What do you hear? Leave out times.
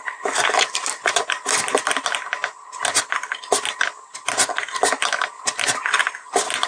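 Close-up small handling sounds of SMD soldering: steel tweezers and a soldering iron tip tapping, clicking and scraping on a small circuit board. The clicks come irregularly and densely, in short clusters.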